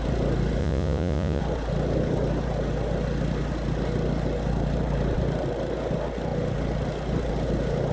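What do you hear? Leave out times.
Engine-driven pressure washer (water blaster) running steadily at an even pitch while its wand is in use.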